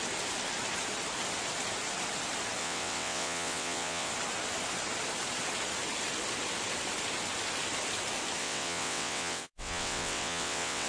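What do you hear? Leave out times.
Heavy rain falling steadily on leaves and a dirt path, with water pouring and splashing off a roof edge.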